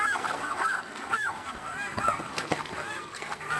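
Several gulls calling, a quick run of short, overlapping cries that rise and fall in pitch, over the rush of a shallow river.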